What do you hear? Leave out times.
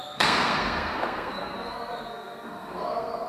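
Volleyball being struck during a rally in an echoing gym.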